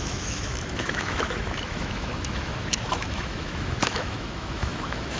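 Steady rushing noise of running water and wind on the microphone, with a few scattered light ticks and taps.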